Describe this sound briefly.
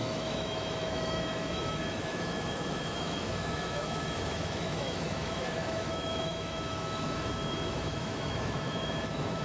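Eurocopter EC130 turbine helicopter running on the ground with its rotor turning: a steady jet-like whine with high-pitched tones.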